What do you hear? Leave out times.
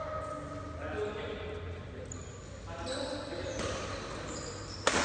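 Badminton rackets hitting a shuttlecock in a rally.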